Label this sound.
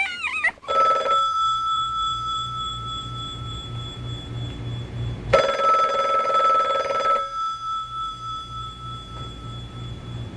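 bell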